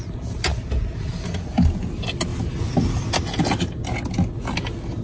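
Low, steady rumble of a car running, with scattered sharp clicks and knocks.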